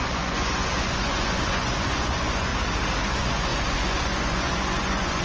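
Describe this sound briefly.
Steady rush of wind and seawater washing across a tanker's open deck as waves break over it in rough seas, with wind buffeting the microphone.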